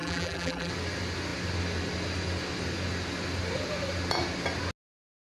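Vermicelli and vegetables simmering in added water in a non-stick kadhai on a gas burner: a steady hiss with a low hum, after one clink of the spatula against the pan at the start. The sound cuts off abruptly about four and a half seconds in.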